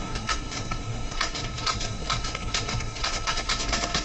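Plastic keypad buttons of a mobile phone clicking in an irregular run of light presses, a few scattered at first, then several a second from about halfway.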